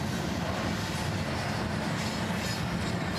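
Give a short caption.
A double-stack intermodal freight train's well cars rolling past close by: a steady, loud rumble of steel wheels on the rails.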